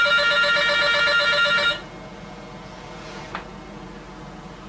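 Desk telephone ringing for an incoming call: one ring of about two seconds, then a pause of about three seconds in the ring cycle.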